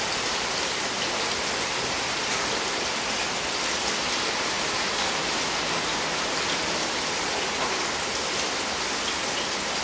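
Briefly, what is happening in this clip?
Steady rain falling.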